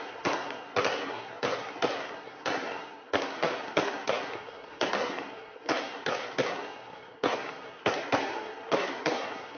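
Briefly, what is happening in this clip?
Fireworks firing a rapid series of sharp bangs, one after another.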